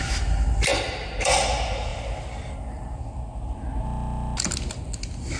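Stainless-steel hose coupling parts clicking together in the hands: two sharp clicks about half a second in, half a second apart, then a few fainter handling clicks near the end.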